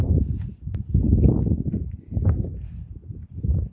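A person breathing hard in ragged, heavy breaths from the effort of walking up a steep hill, with footsteps on a concrete road.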